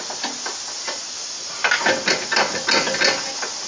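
Metal clicks and knocks of hand tools and hardware at the strut-to-knuckle mount, a quick irregular cluster of sharp clinks in the second half after a quiet start.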